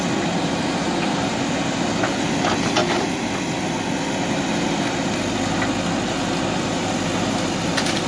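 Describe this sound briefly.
JCB 3DX backhoe loader's diesel engine running steadily.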